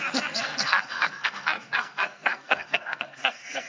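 Men laughing together in quick, repeated bursts, about four or five a second.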